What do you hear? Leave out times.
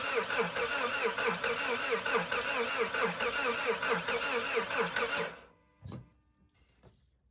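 Starter cranking a Mazda CX-5's 2.2-litre SkyActiv-D diesel.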